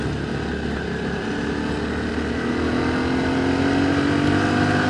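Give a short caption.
Motorcycle engine running on the road, its pitch rising and falling as the revs change, over a steady hiss of wind and tyre noise.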